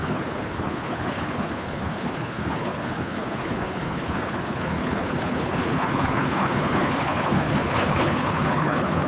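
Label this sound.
traffic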